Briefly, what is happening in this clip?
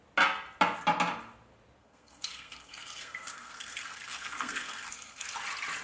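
A paintbrush sweeping rust dust off cardboard in about ten quick even strokes.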